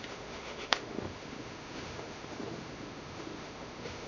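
Domestic cat purring faintly, with one sharp click about a second in and some soft rustling.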